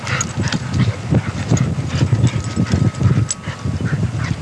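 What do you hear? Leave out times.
Two dogs panting and scuffling as they play-wrestle, with short rough bursts.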